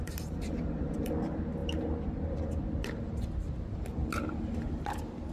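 Wind rumbling on the microphone, with a few sharp pops of pickleball paddles and balls, the loudest about two and a half and four seconds in.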